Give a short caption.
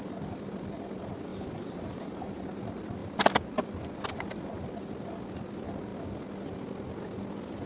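Steady high-pitched insect trill.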